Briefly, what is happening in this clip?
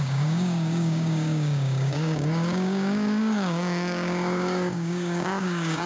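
Rally car engines revving hard, their pitch climbing and dropping again and again through gear changes and corners.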